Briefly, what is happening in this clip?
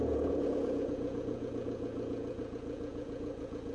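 Abarth 500's 1.4 turbo four-cylinder engine (IHI turbo, 140 hp) heard through a Niba Racing 200-cell sports catalyst and Inoxcar exhaust, with a deep tone.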